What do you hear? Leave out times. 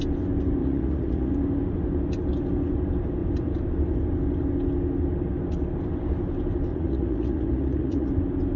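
Car driving steadily at highway speed: a continuous, even hum of engine and tyres on the road.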